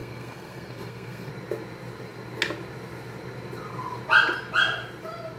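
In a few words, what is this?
dog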